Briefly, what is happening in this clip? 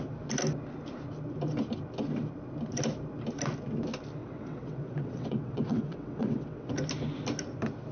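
Industrial sewing machine with a roller presser foot stitching leather slowly, stitch by stitch: irregular sharp clicks of the needle and mechanism over a low steady motor hum.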